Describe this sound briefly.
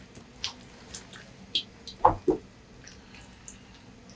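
Rubber-gloved hands scooping and turning paste-coated kimchi vegetables in a plastic tub and a steel bowl: irregular soft wet squelches and rustles with occasional small clicks.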